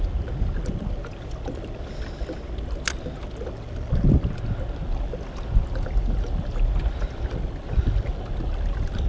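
Wind rumbling on the microphone and water moving against a fishing kayak's hull, with a few dull knocks and one sharp click about three seconds in.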